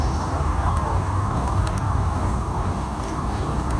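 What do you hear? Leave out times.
Red-breasted sapsucker tapping at tree bark: faint, irregular light taps, sometimes two or three close together, over a steady low rumble.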